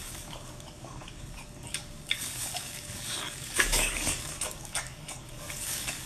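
Close-up eating sounds from a whole cooked octopus handled with plastic-gloved hands: scattered wet smacks, clicks and chewing, with the loudest cluster about three and a half seconds in as a tentacle is bitten and sucked.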